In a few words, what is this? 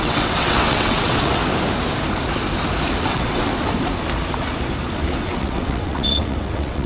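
wind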